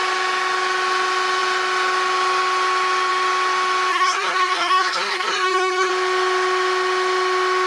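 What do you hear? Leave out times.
Wood router's motor running steadily at speed: a constant high whine made of a few steady pitches over a hiss, with no change in level.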